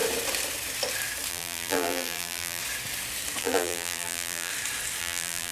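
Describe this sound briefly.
Sliced chicken sausages sizzling in hot oil in a non-stick wok while being stirred and turned with a spatula, with several short knocks of the spatula against the pan over the steady sizzle.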